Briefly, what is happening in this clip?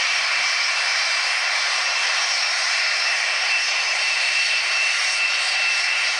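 Boeing 747-400 taxiing past, its jet engines giving a steady roar with high whistling tones that grows slightly louder.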